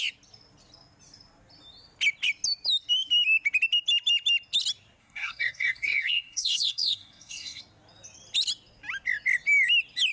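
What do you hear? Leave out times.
Caged oriental magpie-robin (kacer poci) singing loudly: fast runs of chirps and sweeping whistled notes in varied phrases, broken by short pauses.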